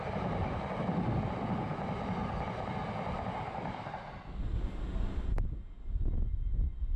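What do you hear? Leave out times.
A freight train's wagons passing close at speed.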